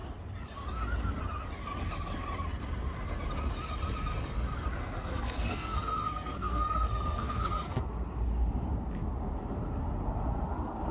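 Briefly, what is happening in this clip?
Traxxas Rustler RC truck driving on loose dirt: its electric motor and gears whine, rising and falling in pitch as it speeds up and slows, over a hiss.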